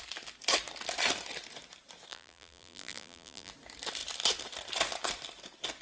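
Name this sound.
card packs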